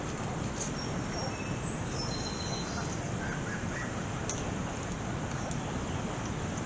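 Low steady background hiss with a few faint, short high chirps, and light clicks and a brief scrape near the end from small parts being handled while a carburetor gasket is worked loose by hand.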